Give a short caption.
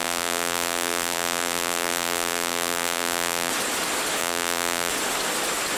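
Steady, even hiss of recording noise on an old soundtrack. No clatter or rhythm of machinery comes through.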